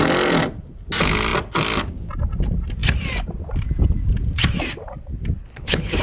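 A cordless drill driving screws into framing lumber in three bursts, one long and two short. Then a battery-powered nailer fires several sharp shots into the wood, some followed by a short falling whine.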